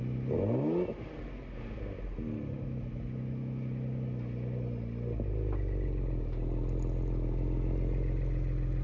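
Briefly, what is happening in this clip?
Ford Explorer ST's 3.0-litre twin-turbo V6 idling through a Thermal R&D 304 stainless exhaust.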